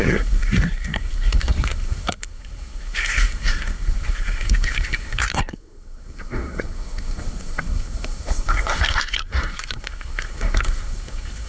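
Seawater sloshing and splashing against a GoPro at the ocean surface, with many small knocks and clicks, muffled briefly just after the middle as the camera dips under.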